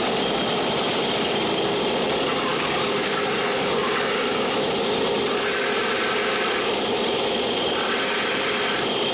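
Belt and disc sander running steadily while the edge of an aluminium plate is held against the moving sanding belt. The sound cuts off suddenly near the end.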